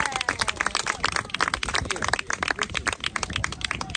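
A small group of spectators clapping fast and steadily, with a few voices, applauding a goal.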